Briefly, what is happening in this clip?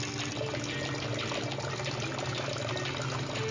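Water sloshing and splashing in a plastic basin as peeled cassava roots are rubbed and rinsed by hand.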